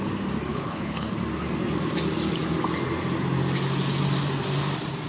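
Low, steady engine hum of a motor vehicle, its pitch shifting a little about halfway through, with a few faint clicks.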